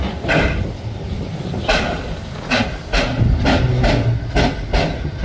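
Narrow-gauge Great Western 2-6-2 tank steam locomotive chuffing as it starts away, its exhaust beats coming closer together until they are about two a second.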